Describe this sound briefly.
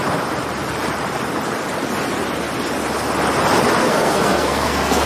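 Ocean surf.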